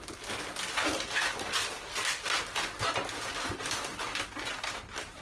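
Latex modelling balloons squeaking and rubbing against each other as twisted sections are wrapped together, in an irregular run of short squeaks.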